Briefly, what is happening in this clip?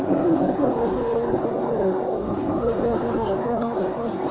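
Small birds chirping in many short, irregular calls over a steady rushing background noise.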